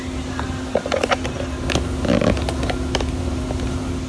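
Handling noise from a handheld phone: a few light clicks and a brief low rustle about two and a half seconds in, over a steady low hum.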